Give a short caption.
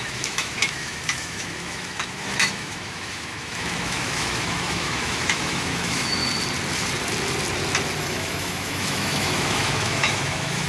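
Chive cakes deep-frying in a large wok of hot oil, a steady sizzle over a constant low rumble.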